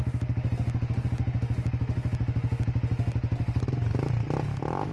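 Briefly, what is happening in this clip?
Yamaha Sniper 150's single-cylinder four-stroke engine running through a Mody5 aftermarket power pipe exhaust, heard close at the muffler outlet as a steady pulsing exhaust note.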